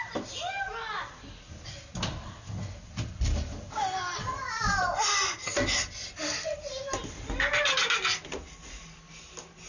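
Children's voices calling out and squealing with high, sliding pitches, mixed with knocks and bumps as a child crawls through a plastic play-structure tube.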